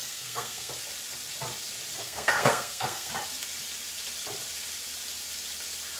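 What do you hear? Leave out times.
Prawns sizzling steadily in a hot grill pan.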